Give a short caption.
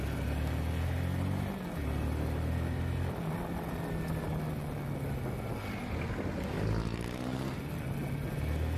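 Motorcycle engine running while riding in traffic, its pitch rising and falling with the throttle and gear changes.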